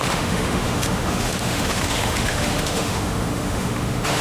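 Small harbor waves lapping and trickling among shoreline rocks: a steady watery wash over a low rumble.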